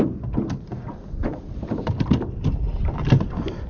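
Scattered light clicks and knocks over a steady low rumble, from a rod and baitcasting reel being handled and cranked in a small boat during a lure retrieve.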